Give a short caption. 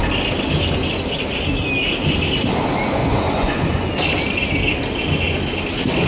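Automatic carton-folding machine for sugar boxes running: a steady mechanical clatter of its chain conveyor and folding rails.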